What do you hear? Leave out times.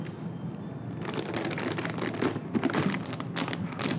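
Plastic wrapping and an anti-static bag crinkling and rustling as packaging is handled, in bursts, with scattered clicks and taps.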